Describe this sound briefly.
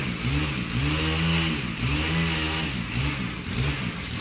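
Chainsaw running as it cuts branches.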